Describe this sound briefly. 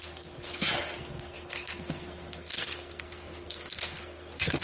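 Mini KitKat wrapper being torn open and crinkled by hand, in scattered short crackles.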